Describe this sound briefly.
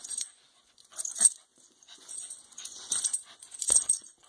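An excited Australian shepherd–corgi mix dog right up against the microphone, its fur and movements making a constant run of rubbing, rustling and clicking noises.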